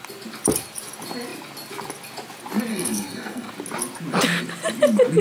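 A Brittany spaniel whining in short pitched bursts as it snaps at a laser dot on a carpet, with a sharp knock about half a second in and another near the end as it pounces. The whines are loudest near the end.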